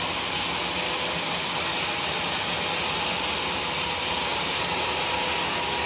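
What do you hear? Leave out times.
Sawmill band-saw blade running and ripping through a mahogany log: a steady mechanical whir and hiss of the cut.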